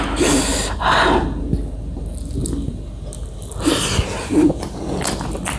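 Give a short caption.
Close-miked chewing of rice and pork.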